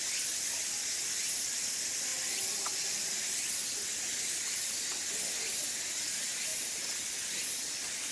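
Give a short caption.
Cicadas buzzing in a steady, dense high-pitched hiss.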